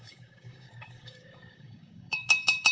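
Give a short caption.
Stirring in a steel cooking pot.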